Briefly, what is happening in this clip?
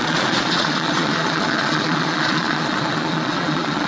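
Rear-loading garbage truck's diesel engine running steadily as the truck moves slowly past.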